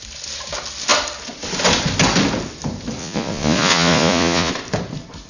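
Unpacking noise: a plastic bag rustling and large hollow plastic toy panels scraping and knocking against a cardboard box, irregular, with a sharp knock about half a second in and the loudest scraping around the middle.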